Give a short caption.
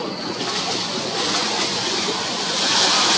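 Outdoor tree-canopy ambience.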